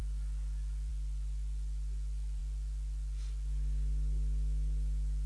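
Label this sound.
electrical hum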